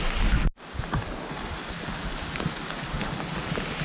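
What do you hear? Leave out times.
Steady rain falling, an even hiss with scattered small drip ticks.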